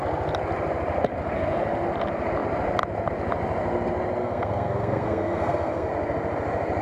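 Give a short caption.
Off-road vehicle engine running steadily under load while driving through deep mud, with a few light knocks.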